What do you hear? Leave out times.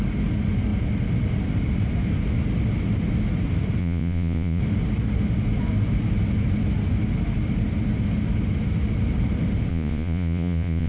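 Steady cabin noise inside an Airbus A320 on approach: a constant low rumble of jet engine and airflow, with a faint steady whine above it.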